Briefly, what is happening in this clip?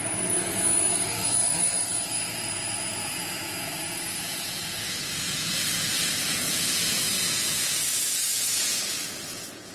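Small turbine engine of an RC Jet Legend CT-114 Tutor model jet running: a steady high-pitched whine over a rushing noise.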